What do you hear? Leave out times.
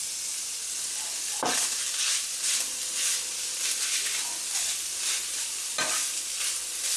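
Shredded boiled chicken breast and grated carrot frying in oil in a nonstick pan: a quiet sizzle, with scattered scrapes and clicks from food going in and a spatula stirring.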